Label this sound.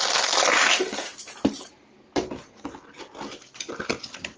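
card pack wrapper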